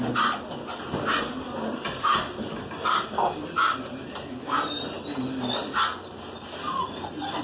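Australian Shepherd puppies yipping and whimpering as they play-fight over toys, short high cries about once a second, some sliding in pitch.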